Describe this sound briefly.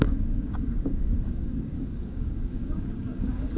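Low, muffled rumble of tank water heard from inside a GoPro's sealed underwater housing.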